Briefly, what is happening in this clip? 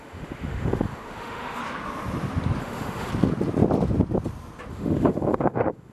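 Wind buffeting the microphone in uneven gusts.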